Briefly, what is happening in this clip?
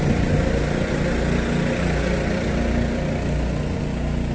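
Engine-driven pump running steadily as it pumps sewage out of a clogged manhole.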